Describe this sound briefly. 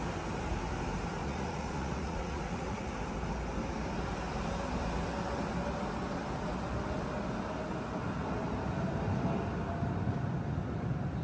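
Dortmund Stadtbahn N-type light-rail car, the N6C work car converted from N8C no. 142, running through an underground station. It makes a steady rail rumble and running noise.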